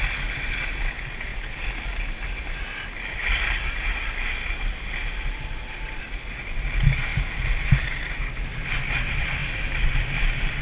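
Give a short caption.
Skis hissing and scraping over packed snow, swelling and fading with each turn, over a low wind rumble on the microphone.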